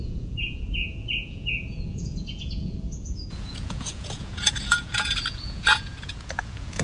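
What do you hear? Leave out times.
Birds chirping over a steady low rumble.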